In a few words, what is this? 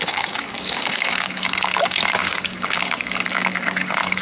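water pouring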